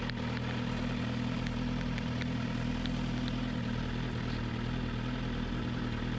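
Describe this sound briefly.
Motorcycle engine idling steadily. It starts just after the opening moment and holds an even, unchanging beat.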